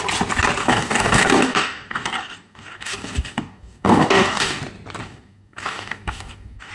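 Packaging being handled during an unboxing: plastic bags and a cardboard box rustling and crinkling, with small clicks and taps as the plastic holster and its parts are moved about. It comes in bursts, the longest over the first two seconds and another about four seconds in.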